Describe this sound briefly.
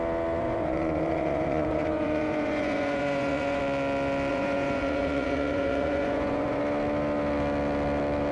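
Honda CBR250R's single-cylinder engine running hard high in the rev range, heard from behind the windscreen.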